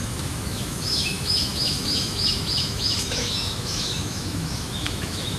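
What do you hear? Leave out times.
Steady low outdoor background noise.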